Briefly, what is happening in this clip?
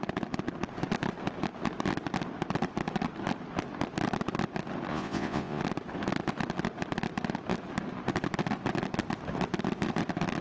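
Aerial fireworks shells bursting.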